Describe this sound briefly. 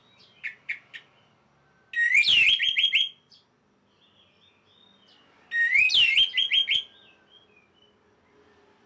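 Orange-headed thrush singing.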